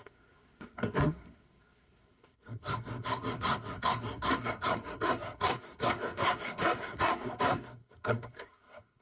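A brief knock about half a second in, then a hand saw cutting a notch in a wooden panel with quick, even strokes, about three a second, for some six seconds.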